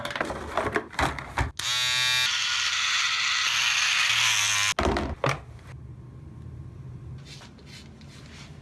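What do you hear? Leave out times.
A string of sharp clicks and knocks as bathroom fixtures are handled.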